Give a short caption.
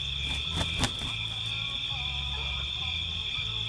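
Steady, high, finely pulsing chorus of calling insects at dusk.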